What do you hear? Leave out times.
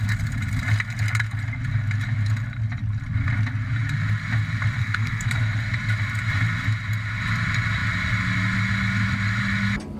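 Ford Falcon XR6's inline-six engine running under load at fairly steady revs, heard from inside the stripped, caged cabin while lapping a dirt track. The pitch wavers only slightly, dipping and rising a few times, with occasional knocks.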